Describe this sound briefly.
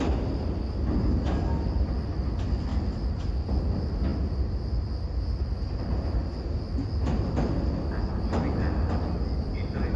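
Railway station ambience: a steady low rumble under a constant high-pitched trill, with a few scattered knocks.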